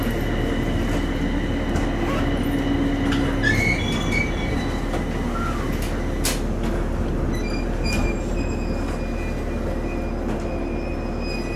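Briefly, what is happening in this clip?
E721-series electric train standing at a platform: steady hum and high whine of its onboard electrical equipment, with a few scattered clicks.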